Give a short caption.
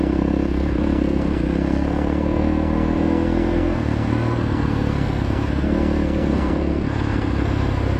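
Yamaha WR450F's single-cylinder four-stroke engine running under way.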